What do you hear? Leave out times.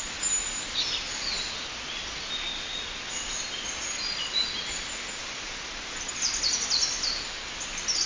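Small birds chirping and twittering in many short, varied calls over a steady background hiss.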